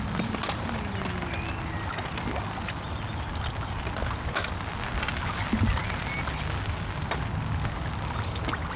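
Water splashing and dripping at a pond's edge as a landing net is worked in the water and lifted out, with a few sharp knocks of handling gear.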